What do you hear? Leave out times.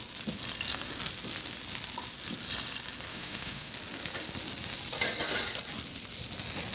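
Halibut fillet searing in hot oil in a stainless steel frying pan, a steady sizzle.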